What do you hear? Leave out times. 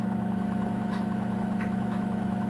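Steady low hum of room tone with a few faint ticks scattered through it.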